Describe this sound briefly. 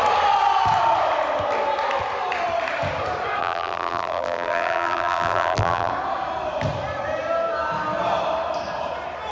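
Indoor basketball game.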